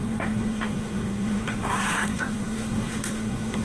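Irregular light clicks and one short rustle about two seconds in, from hands working at the presser foot of a Brother 2340CV coverstitch machine and the fabric under it. The machine is not stitching. A steady low hum runs underneath.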